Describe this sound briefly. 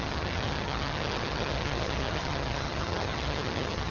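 Steady rush of a fast mountain river close by, an even wash of noise with no break.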